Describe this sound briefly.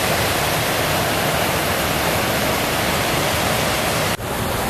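Steady rushing of a small waterfall on a mountain stream.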